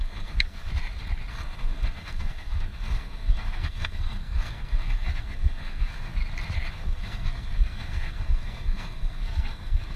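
Wind buffeting the microphone of a camera riding along on a moving bicycle: a gusty, fluttering rumble with a steady hiss above it and a few faint clicks.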